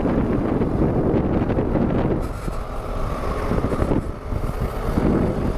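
Motorcycle engine running while riding, mixed with wind rushing over the microphone; the sound dips briefly about four seconds in.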